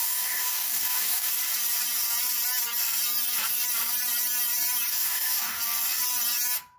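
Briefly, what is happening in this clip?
Atomic oscillating multi-tool with a carbide blade, buzzing in a few short bursts.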